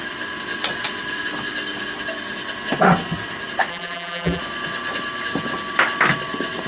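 A quiet, steady hum made of several even tones, broken by a few knocks as a person moves about: one loud knock a little over two and a half seconds in and two more close together near the end.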